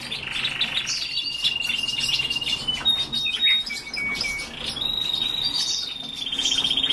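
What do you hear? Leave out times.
Caged songbirds singing and chirping: a continual run of quick chirps and twitters, broken by several long trilled notes each held on one high pitch.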